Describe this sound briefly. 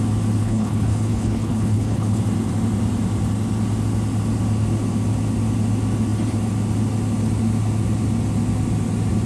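Cabin noise of a Boeing 777-300ER taxiing, its GE90-115B engines running at idle thrust: a steady low hum with a faint high whine over it.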